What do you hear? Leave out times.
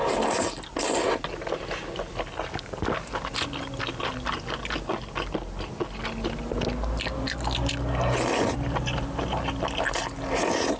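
A person slurping wide, slippery liangpi noodles coated in chili oil.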